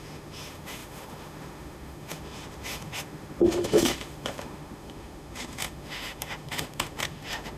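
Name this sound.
scissors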